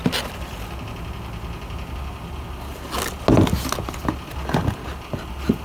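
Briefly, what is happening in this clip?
Handling noise: scattered knocks and soft rustles as knit sneakers and a cardboard shoebox are moved by hand.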